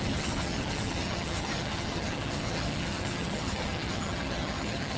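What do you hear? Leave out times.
Covered hopper and tank wagons of a long freight train rolling past close by: a steady, unbroken rumble of steel wheels running on the rails.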